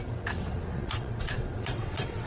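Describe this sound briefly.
About ten sharp metallic clicks, irregularly spaced, as a screwdriver tip knocks and picks at the steel ball bearing and its cage in a Kubota M5111 tractor's wheel hub during bearing work. A steady low hum runs underneath.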